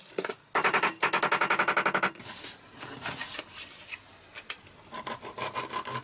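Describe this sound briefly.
Leatherwork by hand: scraping and rubbing passages with sharp clicks and taps.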